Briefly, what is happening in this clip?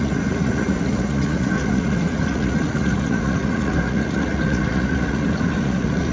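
Airliner lavatory sink: water runs into the basin over the steady low drone of the aircraft.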